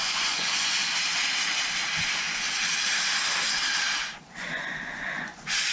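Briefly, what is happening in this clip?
Breath blown through a straw onto wet acrylic paint, a rushing hiss.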